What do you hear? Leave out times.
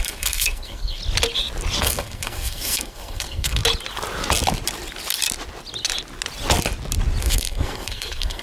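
A series of sharp knocks and snaps from a short Turkish (Sipahi) bow being shot again and again: bowstring releases and arrows striking a target, with footsteps on grass in between.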